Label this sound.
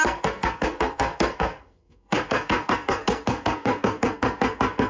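baking pan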